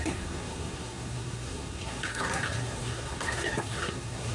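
A drink poured from a metal cocktail shaker into a martini glass: liquid trickling and splashing in, with a sharp clink at the start and a few light clinks toward the end.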